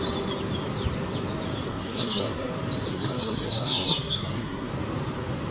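House finches chirping faintly in short high notes, a few near the start and a busier run from about two to nearly four and a half seconds in, over low steady background noise.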